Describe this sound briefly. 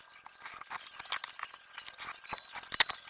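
Scattered small clicks, taps and scrapes of hand work with a knife and a steel square while cutting leather strips on a plywood board.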